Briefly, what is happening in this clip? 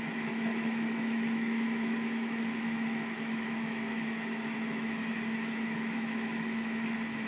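Electric centrifugal juicer with a knock or two as a potato is loaded.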